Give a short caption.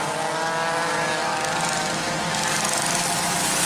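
Several vintage racing go-kart engines, modified McCulloch MC-49 two-strokes and flathead four-strokes, running hard together, their pitches gliding up and down as the karts pass and work through the corners.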